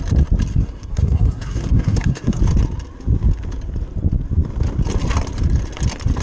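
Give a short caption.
Wind buffeting the microphone of an action camera, with knobby tyres rumbling over a dirt trail and a hardtail mountain bike rattling and knocking over bumps while riding downhill.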